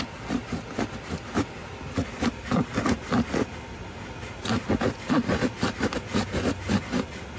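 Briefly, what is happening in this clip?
Small serrated hand blade sawing through a foam skull.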